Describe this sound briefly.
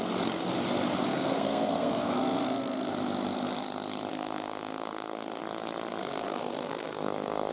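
Junior sprint race cars' small engines running on a dirt oval.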